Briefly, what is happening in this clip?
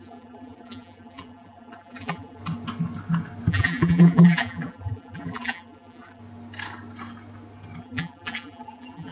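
Irregular clicks and taps of the steam iron's plastic housing parts and a screwdriver being handled during reassembly.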